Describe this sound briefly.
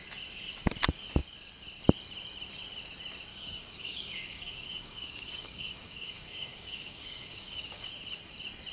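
Steady outdoor insect chorus of high-pitched pulsing trills.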